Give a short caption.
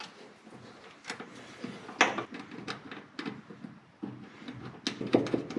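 Small metallic clicks, taps and scrapes of a wire's ring terminal being fitted onto a starter relay's terminal stud and its nut being worked on by hand.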